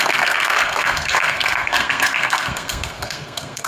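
Audience applauding, the clapping thinning out and dying away over about three seconds, with a few last scattered claps near the end.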